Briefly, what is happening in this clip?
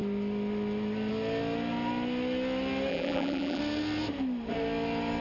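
In-cabin sound of a Toyota AE86 race car's 4A-GE four-cylinder engine at racing speed.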